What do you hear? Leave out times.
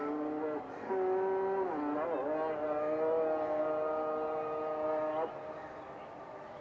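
A man's voice chanting in long, held notes that waver and slide in pitch between phrases, like a devotional chant.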